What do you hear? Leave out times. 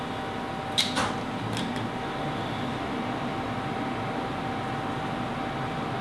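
Steady mechanical hum with several held tones from the CT scanner and room equipment, with a few light clicks and taps as hands work on the thermoplastic mask and a marker pen.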